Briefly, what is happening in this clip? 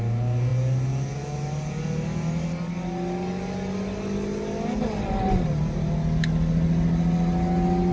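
A car engine accelerating hard through the gears, heard from inside the cabin over road and wind noise.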